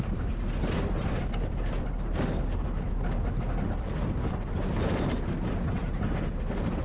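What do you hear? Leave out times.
A vehicle in motion on a rough road: a steady low rumble with continual rattling and knocking throughout.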